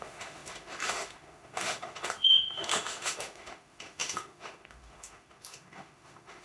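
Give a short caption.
Pens, markers and crayons clicking and rattling against each other as a hand rummages through a fabric pencil pouch, with rustling of the pouch in irregular clusters.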